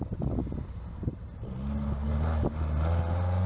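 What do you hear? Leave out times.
Historic rally cars, Ford Escort Mk2s, driving past one after another at speed, their engines revving hard. The engine note rises and falls in pitch as each car accelerates through and passes.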